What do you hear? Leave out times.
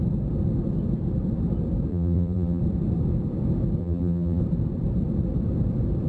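Steady low rumble inside an Airbus A320 airliner's cabin as it moves along the ground, from its jet engines and rolling wheels; the level holds even, with no spool-up.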